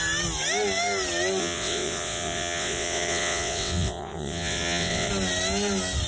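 Electric motor and propeller of a 39-inch Super Extra foam 3D RC plane hovering close by, a whine that keeps rising and falling in pitch as the throttle is worked.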